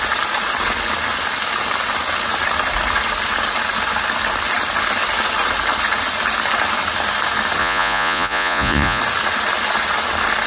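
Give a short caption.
Breaded ham and cheese rolls deep-frying in hot oil in a pan, the oil sizzling and bubbling steadily.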